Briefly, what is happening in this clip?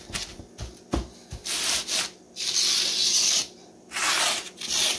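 Hand brushing and pressing loose coco fiber substrate across a flat board: faint scratchy rustles in several separate strokes.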